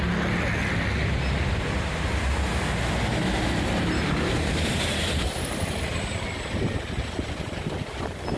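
Red double-decker London bus passing close by with a low engine rumble, which drops away about five and a half seconds in as it pulls off; a short hiss comes just before the drop, and wind buffets the microphone.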